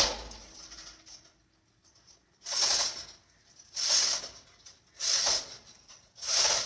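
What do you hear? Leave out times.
Manual chain block worked by hand.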